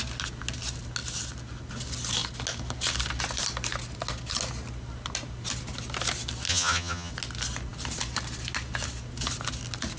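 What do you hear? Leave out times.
Origami paper being folded and creased by hand: irregular crisp crinkles, rustles and small clicks as the sheet is flattened and squash-folded.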